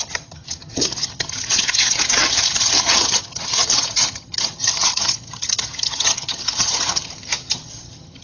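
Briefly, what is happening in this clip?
Foil wrapper of an Absolute Memorabilia football card pack being torn open and crinkled by hand.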